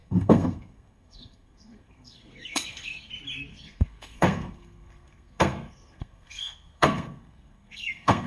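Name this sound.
wooden planks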